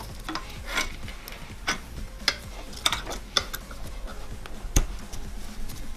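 Irregular metallic clicks, taps and small scrapes as a throttle cable's threaded end and its nuts are worked into the cable bracket on an aluminium intake manifold, one sharper knock about four and a half seconds in.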